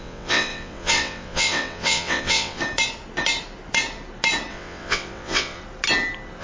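Hand hammer striking a handled hot punch driving through a red-hot square steel bar on the anvil, punching the eye hole: steady blows about two a second, each with a short metallic ring.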